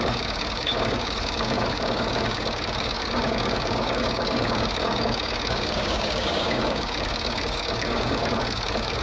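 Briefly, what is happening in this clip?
Tractor engine running at a steady idle with an even, fast mechanical clatter.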